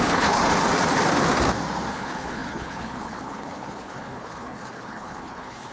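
Heavy rain on a velomobile's enclosed shell, heard from inside the cockpit as a loud, even hiss. About one and a half seconds in it cuts off suddenly to a much quieter hiss of rain on a wet street, which slowly fades.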